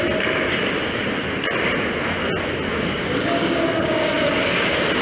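Ice hockey rink noise from the back of the net: a steady rush of skates on ice and the arena's echo, with one sharp tick about two seconds in.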